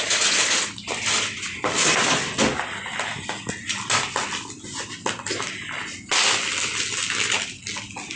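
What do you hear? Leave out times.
A utility knife scraping and cutting at the edge of a cardboard smartphone box, with rustling handling noise and several sharp clicks and taps.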